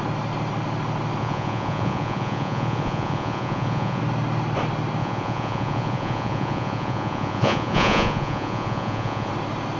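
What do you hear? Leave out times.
Box truck's engine idling steadily, heard inside the cab.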